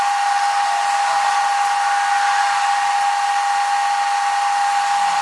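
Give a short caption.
A small electric motor whines steadily over a hiss.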